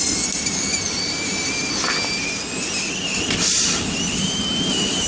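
Pressure pot on a wood fire whistling with a thin steady tone that slowly rises in pitch as steam escapes under pressure. The fire gives a few sharp pops and a short hiss a little past halfway.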